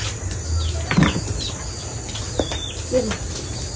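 Birds chirping now and then, short calls that slide down in pitch, with a couple of light knocks from work at the table.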